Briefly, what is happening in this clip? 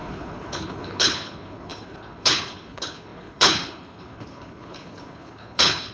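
Hand hammer striking metal at a truck's wheel hub and brake assembly. About twenty sharp, ringing blows land irregularly, often in quick pairs or threes.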